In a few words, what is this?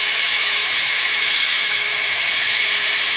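jet engine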